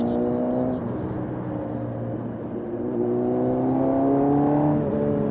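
Motorcycle engine accelerating through the gears, with a steady rush of wind. Its pitch rises and drops at a shift about a second in, then climbs steadily for a couple of seconds and drops again at another shift near the end.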